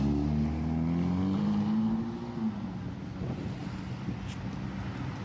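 Ferrari Roma's twin-turbo V8 accelerating past, its pitch climbing for about three seconds before it fades into steady street traffic noise.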